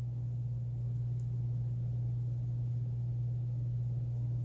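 A steady, unchanging low hum.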